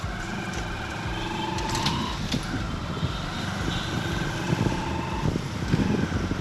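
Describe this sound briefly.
Light street traffic: motorcycle and other vehicle engines running past on an open road, a steady low rumble with a few faint, thin tones over it.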